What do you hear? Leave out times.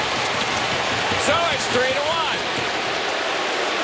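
Hockey arena crowd noise, a steady dense roar.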